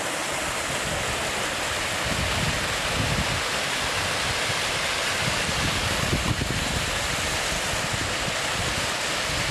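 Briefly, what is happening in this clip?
Steady rushing of a small waterfall cascading over rock.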